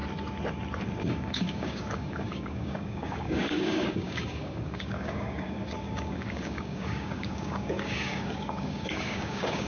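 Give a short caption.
Close-up eating sounds: a person chewing chilli chicken and luchi eaten by hand.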